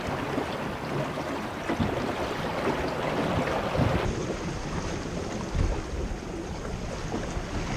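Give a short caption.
Water rushing and splashing along the hull of a small O'Day Osprey sailing dinghy running downwind through short, steep waves, with wind buffeting the microphone.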